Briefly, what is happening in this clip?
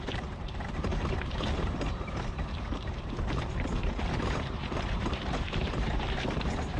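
Mobility scooter riding over a rough track: a constant, dense clatter of small knocks and rattles over a steady low rumble.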